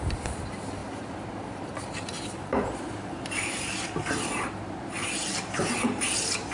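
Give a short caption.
Hand plane set to a coarse cut, shaving the edge of an ash stool part into a chamfer. It starts quietly.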